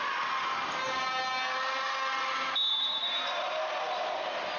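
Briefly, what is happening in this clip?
Basketball game in a large gym: crowd noise and voices with the ball bouncing on the hardwood court.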